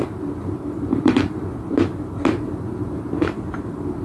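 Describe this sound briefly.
Biting and chewing a lump of Belgorod edible chalk that has been wetted with liquid, close to the microphone.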